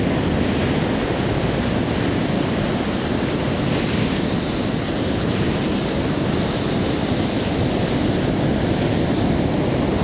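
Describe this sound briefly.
Ocean surf breaking and washing on the shore: a loud, steady rush of wave noise that swells and eases slightly.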